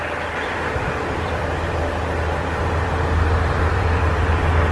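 Jet engine rumble from an Airbus A380's four engines as it climbs out after take-off: a steady low rumble that grows slowly louder.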